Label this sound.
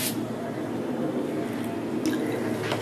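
eating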